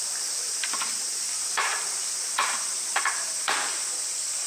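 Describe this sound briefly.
Upturned plastic bucket knocked against a concrete floor to loosen the ice block frozen inside it: a few faint taps.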